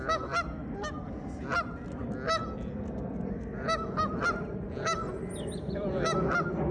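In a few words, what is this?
goose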